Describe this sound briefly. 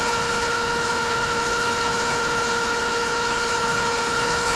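Sunnysky 2204 brushless motor spinning a 6x4.5 propeller on a foam flying wing, heard close up from a camera strapped to the airframe: a loud steady high drone over a rush of wind.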